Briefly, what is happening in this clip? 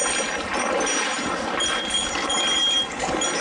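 Fly reel's click ratchet buzzing in short, repeated runs as a hooked white-spotted char takes line and dives, over river water splashing.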